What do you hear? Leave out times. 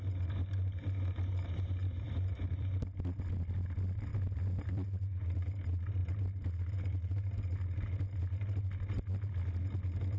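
Steady low rumble of wind buffeting and road vibration on a moving bicycle, picked up through a seat-post-mounted GoPro camera in its waterproof housing.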